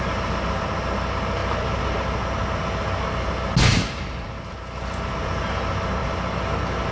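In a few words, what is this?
car fire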